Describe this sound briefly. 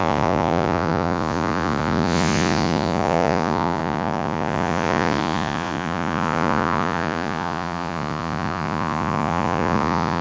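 Highway traffic heard from the roadside: cars and vans passing close by one after another, each swelling and fading.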